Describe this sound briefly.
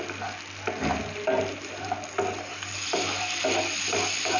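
Garlic cloves sizzling in melted butter in a non-stick pan, with a wooden spatula knocking and scraping against the pan as they are stirred.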